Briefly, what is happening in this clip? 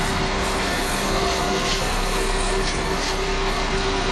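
Chiltern Railways Class 172 diesel multiple unit running slowly past on curving track into the terminus. Its wheels squeal with high-pitched tones that come and go over the steady drone of its diesel engines, growing louder as the train draws level.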